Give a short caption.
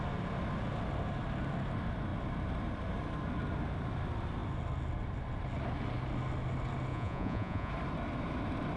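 Motorcycle engine running steadily while riding, mixed with wind and road noise.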